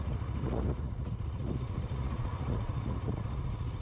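Motorcycle running steadily while being ridden, heard from the rider's position as a loud, even low rumble.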